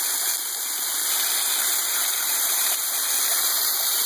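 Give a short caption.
A waterfall pouring down right in front, a steady rushing splash of falling water, heard from behind the water curtain.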